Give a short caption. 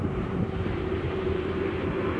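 Coach bus passing on an open road.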